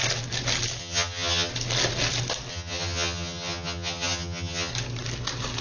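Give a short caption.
Plastic wrapper of an individually wrapped senbei rice cracker crinkling as it is opened and handled: a dense, continuous run of crackles.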